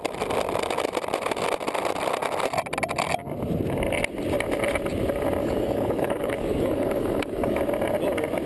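Longboard wheels rolling fast over asphalt, a loud steady rumble picked up by a GoPro mounted on the board, with a few sharp clicks.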